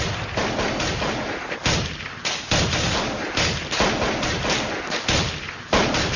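A Glock pistol fired in a string of sharp shots at an uneven pace during a practical-shooting course of fire.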